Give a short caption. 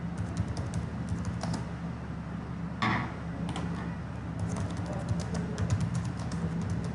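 Typing on a computer keyboard: faint, irregular key clicks in short runs.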